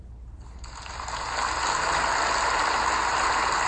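Large audience applauding, the clapping starting about a second in and swelling to a steady level.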